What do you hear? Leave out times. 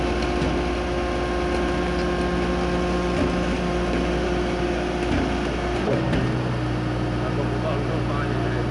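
DESEC TL 70 track-laying machine running steadily as it moves along on its crawlers.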